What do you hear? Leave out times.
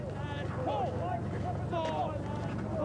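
A boat's motor running steadily, with several men's voices shouting and calling over it.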